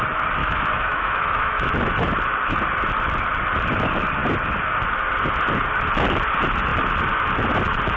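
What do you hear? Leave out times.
Steady rush of wind noise on the microphone over a running vehicle while on the move.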